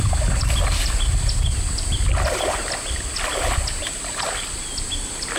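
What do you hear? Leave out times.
Water splashing and sloshing in short irregular bursts, with a steady high insect drone behind.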